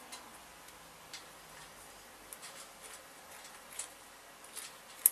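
Scattered light metal clicks of a steel split keyring being worked onto the end link of a chainsaw chain, with one sharper click near the end.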